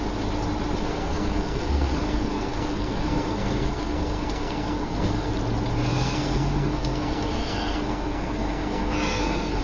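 Melted butter-and-fudge mixture being tipped from a pan onto crushed shredded wheat, over a steady low hum, with two short hissier patches about five and a half and eight and a half seconds in.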